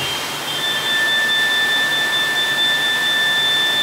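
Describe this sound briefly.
Pipe organ holding the last notes of its prelude.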